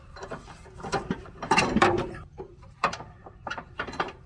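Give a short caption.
Irregular metal clicks and rattles as the gloved hand handles the parts of a riding lawnmower's deck linkage.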